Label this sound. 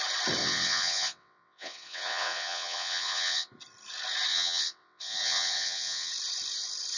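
wood lathe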